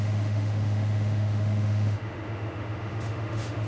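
Diesel farm machinery engine running with a steady deep hum. A little over one and a half seconds in, it cuts to a quieter idling engine, with a few light clicks about a second later.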